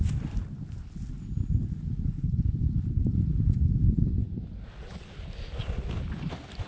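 Spinning reel cranked quickly while a hooked small pike is retrieved, a low rough rumble through the rod and reel. About four and a half seconds in it gives way to lighter rustling, with a sharp click near the end as the fish is lifted out.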